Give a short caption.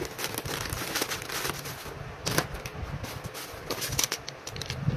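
Plastic courier mailer bags and packaging crinkling and rustling as they are handled and opened, with irregular crackles and clicks.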